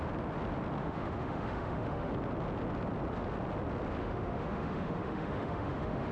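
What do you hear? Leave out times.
Steady, loud rush of wind on the microphone over road noise from travelling at highway speed.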